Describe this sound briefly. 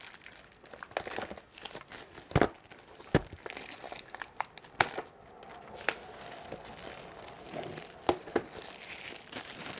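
Clear plastic shrink-wrap being peeled and torn off a DVD case and crumpled in the hand: irregular crinkling with many sharp crackling snaps.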